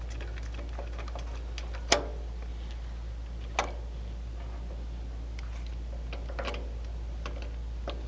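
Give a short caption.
Scattered sharp metallic clicks and clinks as an electric starter motor is handled and fitted back onto a mower engine and tools are picked up.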